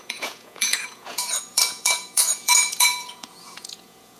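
Spoon clinking and scraping against a white ceramic bowl while eating a smoothie bowl: a rapid run of ringing taps, several a second, that stops about three seconds in.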